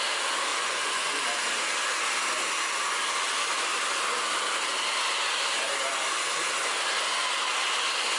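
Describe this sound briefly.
Handheld hair dryer running steadily, blowing hot air onto hair wound around a round brush to heat-set it.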